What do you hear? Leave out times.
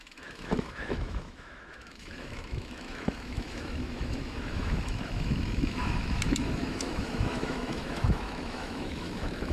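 Marin Mount Vision 8 mountain bike riding down a dirt trail: a steady low rumble of the tyres rolling over dirt and roots, with scattered sharp clicks and knocks from the bike over bumps.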